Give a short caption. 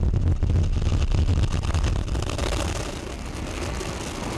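Falcon 9 rocket's nine Merlin 1D first-stage engines at liftoff and climb-out: a loud, continuous rumble that stays steady throughout.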